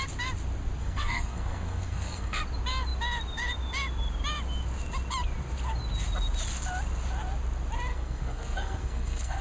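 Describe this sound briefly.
Australian magpie giving short calls over and over, with scuffling in dry leaf litter and bark mulch as it tussles with a Jack Russell terrier.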